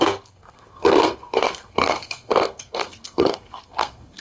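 Crunching and chewing as a person bites through the shell of a small freshwater crab cooked in curry: a quick run of crisp crunches, two or three a second.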